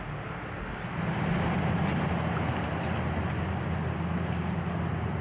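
Steady rush of river water running over rocks, swelling a little about half a second in, with a faint low steady hum underneath.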